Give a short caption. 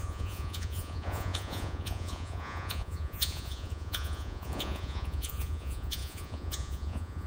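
Pet monkey eating fruit: faint, scattered smacking and clicking of chewing over a steady low hum.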